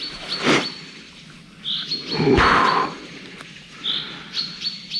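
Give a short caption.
Forest birds singing, with many short high chirps repeating throughout, over scattered footfalls and twig snaps on wet ground.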